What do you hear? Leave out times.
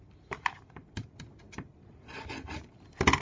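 A rotary cutter and a steel rule being worked on a self-healing cutting mat to cut small pieces of Theraband rubber. Scattered light clicks and taps.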